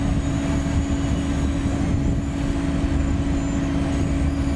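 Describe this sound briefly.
Sumitomo HA60C asphalt paver's diesel engine running steadily at work, together with a dump truck's engine idling as the truck tips asphalt into the paver's hopper. A steady engine drone with a held hum.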